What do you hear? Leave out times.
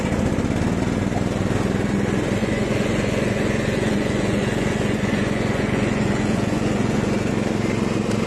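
Riding lawn tractor's 12.5 hp engine running steadily as it drives.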